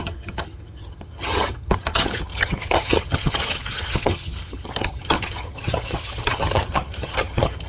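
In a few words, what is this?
plastic wrap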